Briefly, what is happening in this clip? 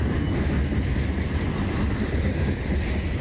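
Cars of a long mixed freight train (autoracks, covered hoppers and lumber-loaded flatcars) rolling past, their steel wheels on the rails making a steady, loud rolling noise.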